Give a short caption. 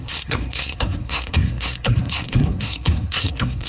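Ratcheting torque wrench clicking in quick, uneven back-and-forth strokes as connecting-rod bolts are tightened.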